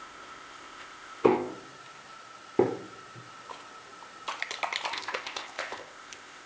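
Two sharp knocks, as of objects set down on a hard surface, followed about two seconds later by a quick run of light clicks and clatters, over a faint steady high whine.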